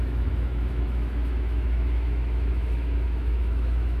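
A steady low machine drone with a constant hiss over it.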